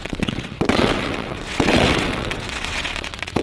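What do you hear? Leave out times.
Brothers Fireworks 'Hustle Bustle' 24-shot 500 g cake firing in sequence.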